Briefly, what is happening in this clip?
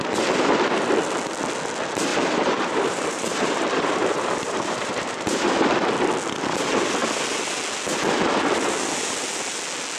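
Fireworks going off in a dense barrage.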